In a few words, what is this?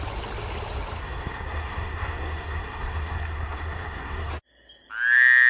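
frog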